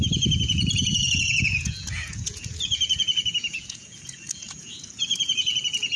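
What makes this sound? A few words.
bird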